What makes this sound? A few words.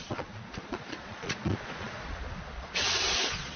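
drill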